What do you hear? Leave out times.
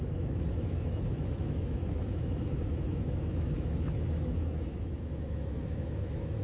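Jet airliner's engines and runway rumble heard from inside the cabin during the takeoff roll.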